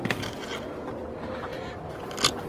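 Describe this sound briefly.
Footsteps and handling noise on a debris-strewn wooden floor.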